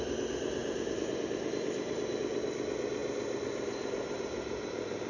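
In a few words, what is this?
electric motor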